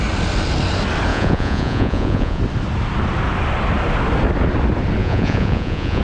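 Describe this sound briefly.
Wind rushing over a GoPro's microphone on a road bike at about 40 km/h, a steady low rumble mixed with highway traffic noise.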